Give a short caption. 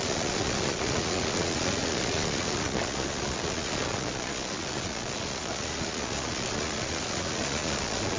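Steady rush of wind and engine noise through the open rear cargo ramp of a military transport aircraft in flight.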